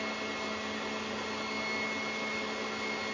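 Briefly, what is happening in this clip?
KitchenAid tilt-head stand mixer running at a steady speed, its electric motor whining evenly as the wire whip beats egg whites into boiled frosting.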